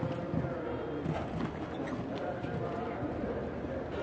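A horse cantering on turf, its hoofbeats faint and soft under a murmur of voices.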